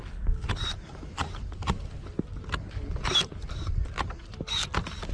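Two electric pruning secateurs cutting grapevine canes: a quick, irregular run of sharp snips, about two to three a second, some with a brief high whir.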